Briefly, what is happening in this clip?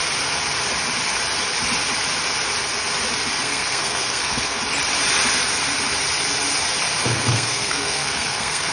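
Cluster beans, onions and tomatoes sizzling in a frying pan: a steady hiss that swells a few times.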